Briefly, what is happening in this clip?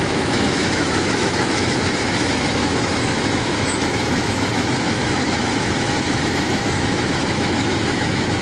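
A 105-model tracked rice combine harvester running close by, its engine and threshing machinery making a loud, steady noise.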